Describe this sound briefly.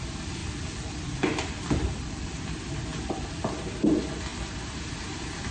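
Food sizzling steadily in a pan on the stove, with a handful of short knocks and clinks of a utensil against the cookware.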